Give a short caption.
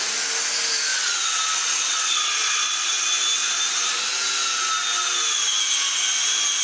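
Electric wall sander with a round pad running steadily against plaster, its motor whine wavering in pitch as it is pressed and moved over the wall.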